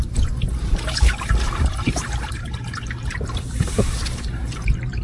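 Water trickling and dripping in small irregular splashes, with a short stronger rush of water about three and a half seconds in, as warm water is worked onto a frozen drain P-trap to thaw the ice inside.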